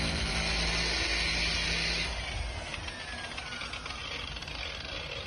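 Corded dual-action random orbital polisher running with its pad on the paint, then switched off about two seconds in, its motor winding down with a falling whine.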